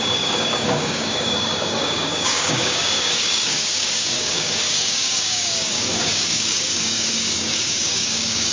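C58 steam locomotive pulling slowly out of a station, with a loud, steady hiss of steam. The hiss grows brighter about two and a half seconds in.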